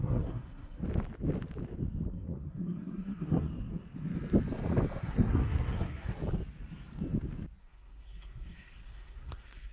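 Wind buffeting the microphone in irregular low thumps, which die away about seven and a half seconds in, over the faint rise and fall of a distant rallycross car's engine revving as it slides through the snow.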